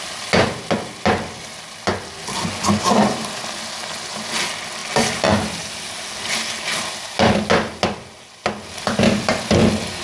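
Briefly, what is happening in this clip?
Mutton mince frying in a pan with a steady sizzle, while a metal spoon stirs it, scraping and knocking against the pan at irregular moments.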